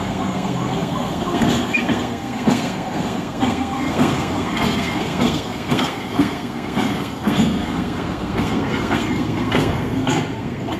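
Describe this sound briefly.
Diesel locomotive drawing closer with its engine running under load, growing louder.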